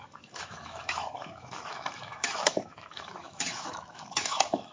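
Flat metal spatula scraping and knocking against a metal kadai as a wet, simmering vegetable curry is stirred, in several short strokes about a second apart.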